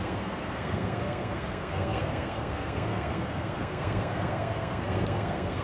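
Red-vented bulbul nestlings begging at the nest with a few short, high chirps, over a steady low background rumble. A single sharp click comes about five seconds in.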